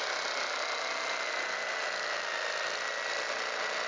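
Electric carving knife running, its reciprocating blades sawing a slice off a crusty loaf of bread. A steady motor whine and blade buzz, falling slightly in pitch as the cut goes on.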